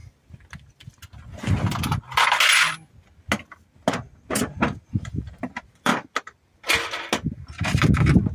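Steel sockets and hand tools clinking and rattling as they are picked up and set down, with louder scraping rustles about two seconds in and again near the end.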